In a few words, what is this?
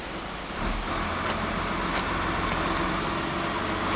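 truck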